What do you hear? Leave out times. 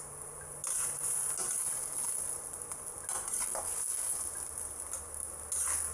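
Egg omelette frying in a metal wok, sizzling steadily, while a metal spatula scrapes and knocks against the pan in irregular strokes as it turns and breaks up the egg.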